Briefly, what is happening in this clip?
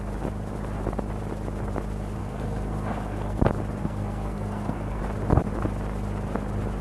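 Steady low electrical hum with a faint hiss and a few scattered clicks and pops: the background noise of an old 16 mm film soundtrack with no programme sound on it.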